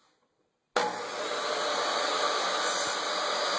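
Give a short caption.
A few faint handling clicks.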